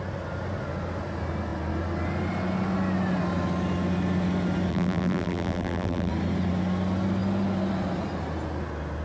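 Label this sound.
wheel loader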